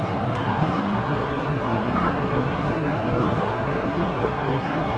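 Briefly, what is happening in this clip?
Electric commuter train running along the line, heard from the front of the train: a steady rolling rumble with small clicks from the wheels.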